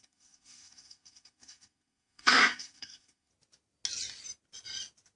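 Baby blue-and-gold macaw begging as it is hand-fed from a spoon: one loud, harsh squawk about halfway through, then two shorter raspy calls near the end.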